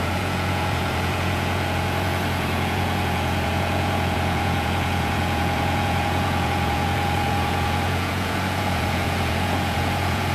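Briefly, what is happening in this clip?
Kubota tractor's diesel engine idling steadily, with a faint steady whine above the low hum.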